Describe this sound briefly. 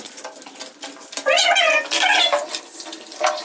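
Beagle puppy whimpering in short, high whines during its bath.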